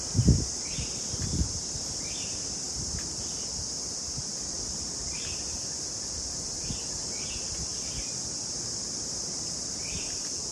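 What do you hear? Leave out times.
Insects trilling in a steady high-pitched drone.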